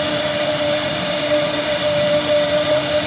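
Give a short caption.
CNC router spindle running while its bit carves a relief into a wooden board: a steady, unchanging machine whine over the hiss of cutting.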